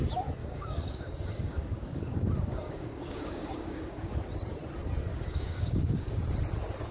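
Scattered bird calls, short chirps and whistles, over a steady low rumble of wind on the microphone.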